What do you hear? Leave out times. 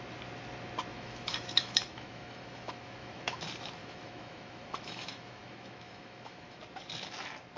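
Baby squirrel rummaging through and gnawing nuts and cereal in a plastic food bowl: scattered sharp clicks and crackles.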